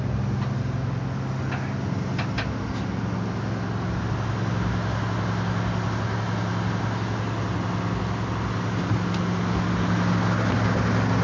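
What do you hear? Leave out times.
A steady low engine hum under outdoor street noise.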